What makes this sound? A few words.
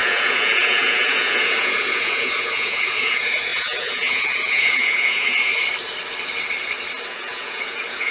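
heat gun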